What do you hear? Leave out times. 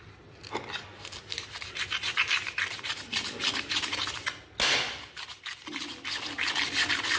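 Gritty scraping of a perforated board rubbed by hand over moulding sand in a small sand-casting flask. Short strokes come first.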